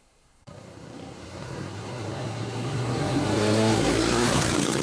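A motorcycle engine that comes in about half a second in and grows steadily louder for about five seconds, like a bike approaching, then cuts off suddenly at the end.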